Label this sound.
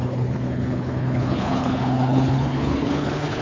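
vehicle engine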